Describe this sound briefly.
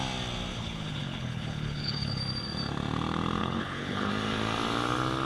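Motorcycle engines revving up and down as the bikes accelerate out of and slow into the corners of a tight track, heard from onboard with a steady rush of wind and road noise.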